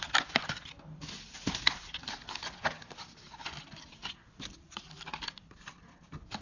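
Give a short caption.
Paper and cardboard packaging rustling and crinkling as a phone box and its inserts are handled and packed back up.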